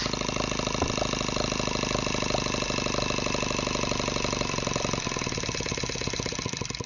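Microcosm H76 twin-cylinder model engine spun up by a starter on the flywheel hub, catching at once and then running fast and steady with a rapid, even firing beat. It cuts out abruptly near the end.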